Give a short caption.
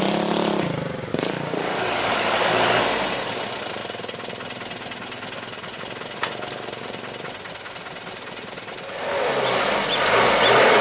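Truck engine running hard at steady high revs as the stuck truck tries to pull out of deep mud.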